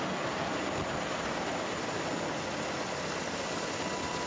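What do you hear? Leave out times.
Aircraft engine noise.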